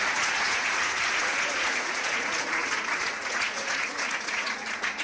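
Audience applauding: dense, steady clapping that thins into scattered separate claps near the end.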